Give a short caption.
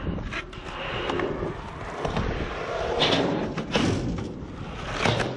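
Skateboard wheels rolling over concrete with a steady rumble, broken by several sharp clacks and thuds of the board's tail popping and the wheels landing.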